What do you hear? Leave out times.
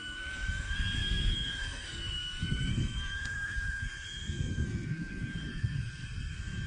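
A steady, high mechanical whine that wavers slightly in pitch, with wind buffeting the microphone in gusts.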